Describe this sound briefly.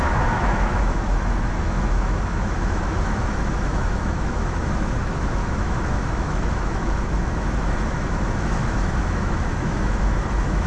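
A car driving on the road.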